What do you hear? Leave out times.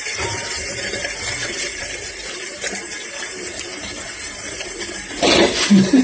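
Water running steadily from a bathroom washbasin tap.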